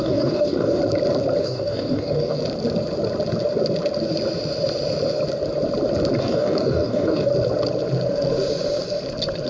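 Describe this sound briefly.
Underwater sound of a scuba dive heard through an action camera's waterproof housing: a steady water rumble.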